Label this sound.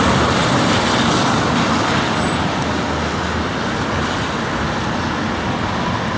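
road traffic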